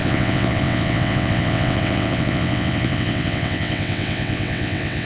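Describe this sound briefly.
Two-wheel hand tractor's single-cylinder diesel engine running steadily with a fast, even pulse.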